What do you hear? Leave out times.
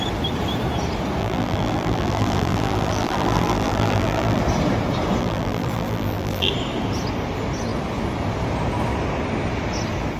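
City street traffic noise.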